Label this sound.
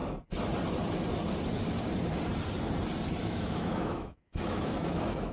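balloon burner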